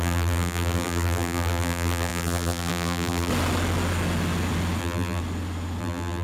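TransPennine Express Class 185 diesel multiple unit running past close by along the platform: a loud, steady low diesel engine drone with rushing wheel and air noise. The noise drops away sharply near the end as the last coach goes by.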